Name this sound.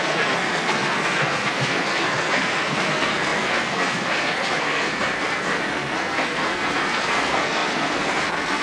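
audience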